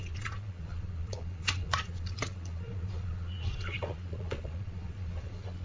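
Plastic sports spray water bottle being handled: a few sharp plastic clicks, the loudest pair about one and a half seconds in, and small wet squishing sounds over a steady low hum.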